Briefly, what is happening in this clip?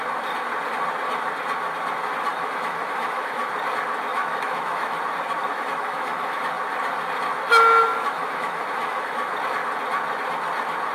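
Hornby Class 08 shunter model's DCC sound decoder (Legomanbiffo sound file) playing a diesel engine idling steadily through a small bass-enhanced speaker.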